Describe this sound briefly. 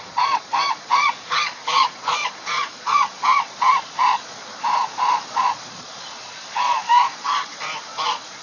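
Canada geese calling.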